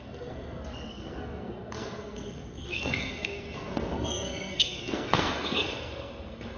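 Badminton rally: rackets striking the shuttlecock in sharp smacks, the loudest a little under five seconds in, with court shoes squeaking on the floor between shots, echoing in a large hall.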